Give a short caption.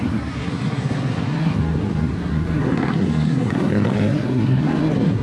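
Road traffic driving past close by, cars and a pickup going by one after another with shifting engine tones, over the steady rumble of a freight train rolling on the tracks behind.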